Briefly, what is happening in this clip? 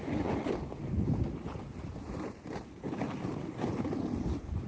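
Wind rushing over a handheld phone's microphone while snowboarding downhill, together with the snowboard sliding and scraping over chopped-up snow.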